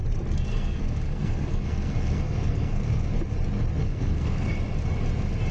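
Loaded truck's diesel engine running steadily while driving, heard from inside the cab as a loud, even low hum with road noise.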